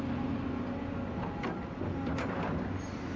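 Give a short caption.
Volvo EC210BL excavator's diesel engine running under hydraulic load, its hum and whine rising and falling a little as the boom and bucket work.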